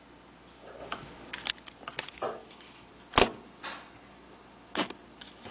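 Scattered clicks and knocks, the loudest a single sharp knock about three seconds in.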